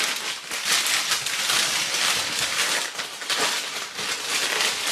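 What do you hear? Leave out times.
Paper wrapping rustling and crinkling steadily as it is pulled off and bunched up by hand, a dense run of small crackles.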